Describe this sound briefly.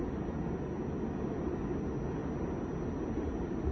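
New York City subway B train car running, a steady low rumble heard from inside the car.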